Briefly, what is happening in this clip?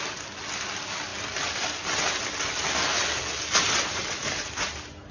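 Plastic packaging crinkling and rustling as a parcel is handled and opened by hand.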